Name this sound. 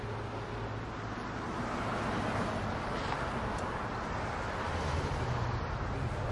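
car interior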